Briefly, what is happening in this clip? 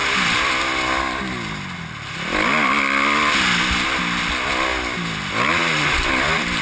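Motocross bike engine heard from the rider's helmet camera, its revs rising and falling again and again as the rider accelerates, shifts and backs off around the dirt track.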